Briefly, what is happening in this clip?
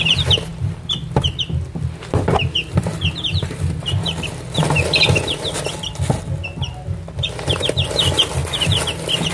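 Two-week-old buff chicks peeping.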